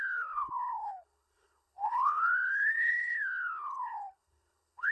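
A person whistling two long slides, each rising in pitch and then falling back down, with a short pause between them. Near the end come quick short whistled chirps.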